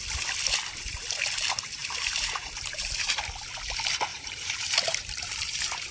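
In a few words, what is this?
water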